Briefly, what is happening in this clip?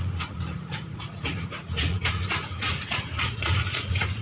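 Baby macaque sucking and mouthing a person's finger.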